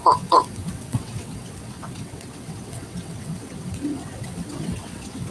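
A person's voice imitating a stomach grumbling: four quick, short sounds packed into about a second, followed by faint room tone.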